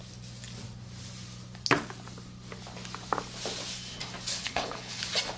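Plastic baby toys being handled, clicking and knocking, with one sharp knock about two seconds in and scattered smaller clicks near the end, over a steady low hum.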